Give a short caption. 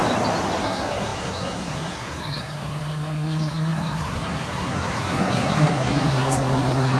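Outdoor ambience: a soft rushing hiss that swells and fades, under a low steady hum.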